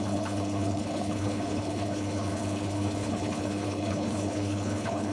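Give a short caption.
Myford ML7 lathe running an end mill in an ER40 collet chuck.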